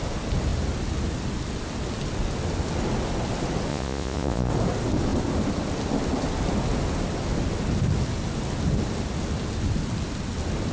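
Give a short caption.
Thunderstorm.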